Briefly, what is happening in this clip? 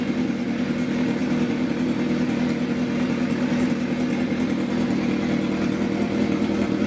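Kawasaki ZRX400's inline-four running through a PRM aftermarket muffler.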